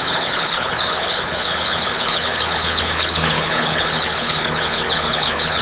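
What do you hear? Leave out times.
A large flock of baby chicks peeping continuously, a dense chorus of short, high, falling cheeps overlapping one another.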